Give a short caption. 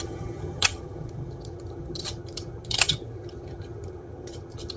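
Kitchen shears snipping through a raw lobster tail's shell.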